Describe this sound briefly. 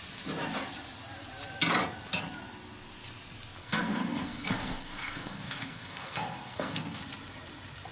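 Slices of roast beef sizzling on a charcoal grill's metal grate. Steel tongs and a knife blade scrape and clink against the bars at irregular moments as the meat is moved and turned.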